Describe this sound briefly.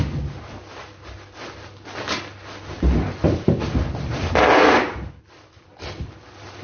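Brown packing tape being unrolled and pulled off its roll.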